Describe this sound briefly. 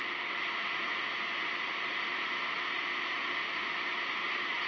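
Steady, unchanging hiss with a faint high hum running through it, with no distinct events.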